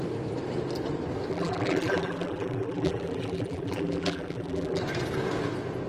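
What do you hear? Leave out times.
Hand-pumped rail trolley rolling on its steel wheels along the track: a steady rumble with scattered sharp clicks and clanks.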